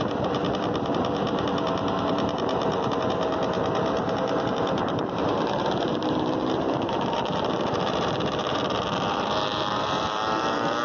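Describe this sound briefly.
Motorcycle engines running on a group ride.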